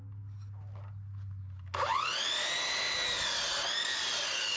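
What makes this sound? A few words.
miter saw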